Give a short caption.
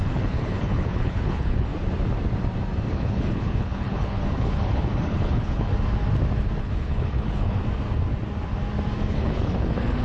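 Motorcycle engine running under way, heavily buffeted by wind on the microphone.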